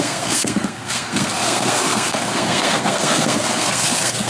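Foam packing peanuts tumbling out of a cardboard box onto carpet: soft rustling and light pattering, with a few sharper clicks and knocks of the box being handled in the first second.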